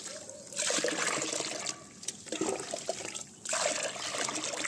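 Water pouring and splashing into a plastic bucket of brown banana-peel soaking water, coming in louder spells with short dips between. The peel water is being diluted with an equal amount of fresh water to make a liquid fertiliser.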